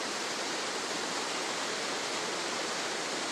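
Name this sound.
river rapids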